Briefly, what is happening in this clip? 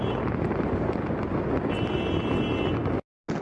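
Firecrackers and fireworks going off in a dense, rapid crackle of pops, the stock of a firecracker factory burning after its explosion.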